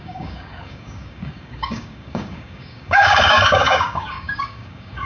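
Domestic turkey tom gobbling once: a loud, rapid, rattling call lasting about a second, starting about three seconds in. A few faint short sounds come before and after it.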